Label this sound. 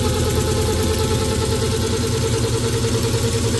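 jigsaw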